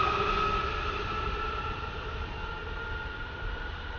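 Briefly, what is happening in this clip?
Train moving away and fading, a whine in its sound slowly rising in pitch.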